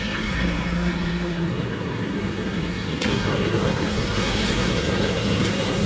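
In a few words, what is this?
airplane engine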